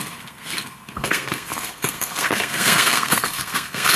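Fabric of a fishing bag rustling and brushing as a hand opens a pocket flap and rubs over the bag, with a sharp click about a second in.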